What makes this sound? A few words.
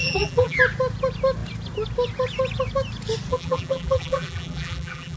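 duck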